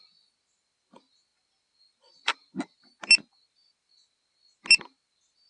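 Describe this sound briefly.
Handling noise on a drone's remote controller.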